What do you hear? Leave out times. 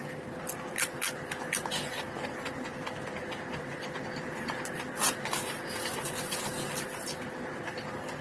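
Sparse small clicks and smacks of a person eating chicken wings with her fingers, over a faint steady hum.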